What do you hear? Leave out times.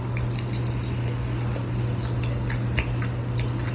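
Close-up chewing and biting on a sauced chicken wing, with many small scattered clicks and crunches of skin and meat, over a steady low hum.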